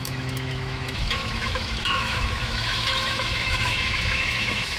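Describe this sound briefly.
Whole spices, cumin and mustard seeds, sizzling in hot oil in a pot.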